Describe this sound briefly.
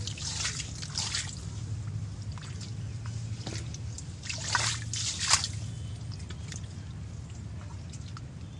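Hands digging and squelching through wet mud and shallow water while groping for fish, in runs of quick splashes and drips.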